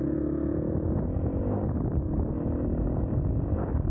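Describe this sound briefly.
SWM RS500R enduro motorcycle's single-cylinder four-stroke engine running under way, the note holding fairly steady and rising and falling slightly with the throttle. A few short knocks come through from riding over rough ground.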